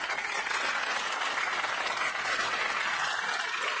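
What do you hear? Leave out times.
Audience applauding: dense, steady clapping that breaks out just after the orchestra stops.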